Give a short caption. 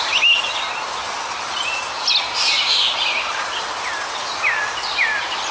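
Small birds chirping and twittering in a busy chorus over a steady outdoor hiss.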